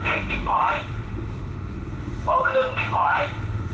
Speech > Solo speech
Phụ Kiện Điện Thoại, Ốp Lưng Điện Thoại, Dán Kính Cường Lực King Công
Man sell stuff for smart phone. Record use iPhone 7 Plus 2025.02.26 17:06
business, sell, smart-phone